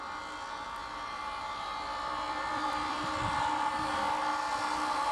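ChS7 electric locomotive approaching with a passenger train, a steady mechanical whine over a low rumble, slowly growing louder as it nears. The sound changes suddenly near the end.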